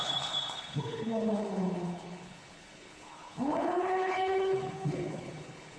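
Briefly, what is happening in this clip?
Volleyball players shouting and yelling during play in a large indoor hall, in three bursts of long drawn-out calls, the last the loudest.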